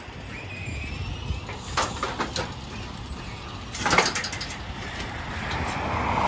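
Car-carrier truck idling with a steady low rumble, with a few sharp metallic knocks from the trailer's decks and controls as they are worked. Traffic noise swells near the end.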